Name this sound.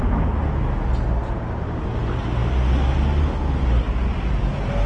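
car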